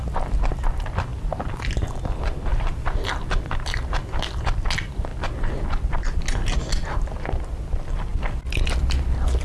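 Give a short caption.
Close-miked eating: chewing and biting into chicken and biryani rice, a dense run of short clicky mouth noises, over a low steady background hum.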